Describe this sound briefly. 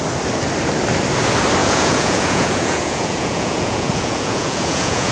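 Sea surf breaking and washing up a sandy beach.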